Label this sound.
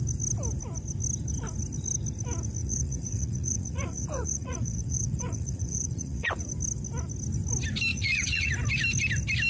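francolin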